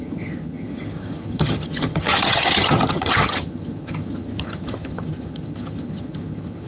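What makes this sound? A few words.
rustling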